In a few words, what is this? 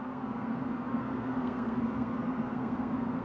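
drone noise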